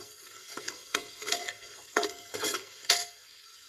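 Steel ladle scraping and knocking against a metal pot while stirring sliced onions sautéing in hot oil, with a steady sizzle underneath. The strikes come about every half second, each with a short metallic ring, and the stirring stops a little after three seconds in, leaving only the sizzle.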